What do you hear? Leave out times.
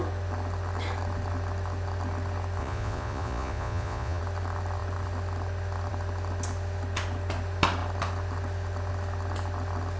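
Steady low hum of a home computer recording.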